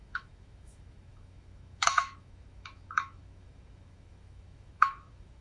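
Fingers clicking and tapping on a Klean Kanteen 20oz insulated TKWide stainless bottle and its plastic lid as it is handled: about half a dozen sharp clicks with a brief ring, the loudest a quick cluster about one and a half seconds in and a single one about four and a half seconds in.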